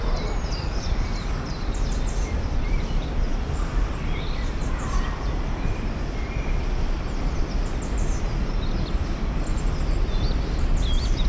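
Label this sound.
bird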